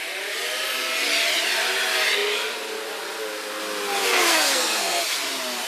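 Diesel engine of a front-loader garbage truck revving up and back down twice, its pitch rising and falling, the second swell the loudest.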